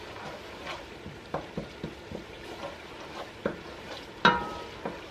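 A long-handled spoon stirring food in a pot on the stove, knocking lightly and unevenly against the pot over a faint sizzle of cooking on a low heat. One louder knock with a short ring comes near the end.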